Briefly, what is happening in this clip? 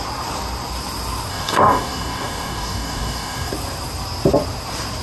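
Knife chopping peppers on a cutting board: about a dozen separate knocks at uneven intervals, with crickets chirping steadily in the background.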